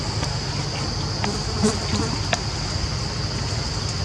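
A steady, high-pitched insect drone, with a few faint clicks near the middle.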